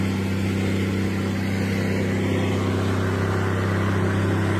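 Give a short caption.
Heavy logging truck's diesel engine working hard as the loaded truck pulls through deep mud.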